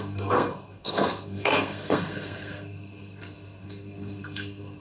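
Metal spoon scraping and clinking on ceramic plates and a small sambal dish: several short scrapes in the first two seconds, then quieter, with one sharp knock near the end that is the loudest sound.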